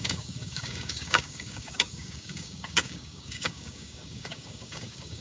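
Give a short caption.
Small wood cooking fire crackling.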